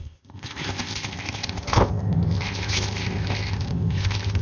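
Plastic zip-lock bag of marinated beef crinkling as it is handled and squeezed, with one sharper crackle about two seconds in, over a steady low rumble.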